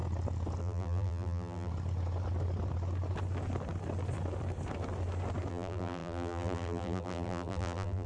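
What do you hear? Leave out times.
Motorcycle engine running steadily at cruising speed with wind rushing past, heard from on the bike behind its fairing: a constant low drone under an even rush of air.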